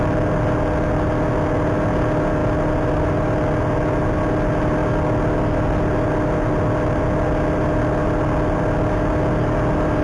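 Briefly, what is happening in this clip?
Light aircraft's Rotax 912 four-cylinder engine and propeller running steadily at takeoff power, heard from inside the cockpit as the plane rolls and climbs out. The engine tone holds constant with no change in pitch.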